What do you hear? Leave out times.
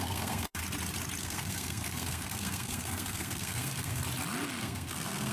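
Drag-race engines at the starting line.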